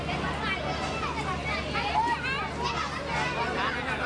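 Overlapping voices of children and bystanders, a lively babble with high children's voices calling and chattering.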